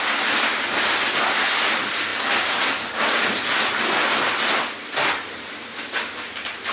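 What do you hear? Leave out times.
SOL Escape Bivvy's crinkly fabric rustling and crackling as it is handled and tucked over a sleeping pad, irregular with occasional sharper crackles.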